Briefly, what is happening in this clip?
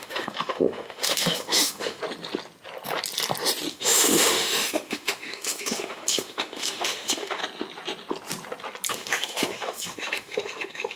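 Close-up eating sounds of a person slurping and chewing instant noodles, with crunchy bites.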